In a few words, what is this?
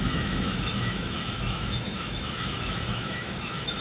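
insects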